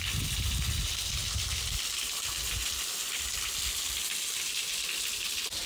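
Water from a small waterfall coming down as a fine spray of droplets, a steady rain-like hiss. A low rumble on the microphone fades out about one and a half seconds in.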